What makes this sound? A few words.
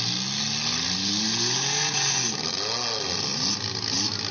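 car engine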